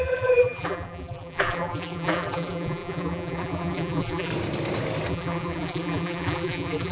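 Water running steadily from a tap into a sink, coming on about one and a half seconds in, after a brief high-pitched tone at the very start.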